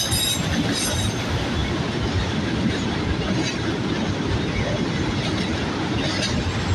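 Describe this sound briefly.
Autorack freight cars rolling past with a steady rumble of steel wheels on the rails.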